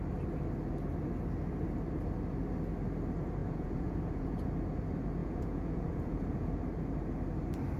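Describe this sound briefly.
Steady cabin drone of an Airbus A321neo in cruise: engine and airflow noise heard from inside the cabin, even and low-pitched throughout.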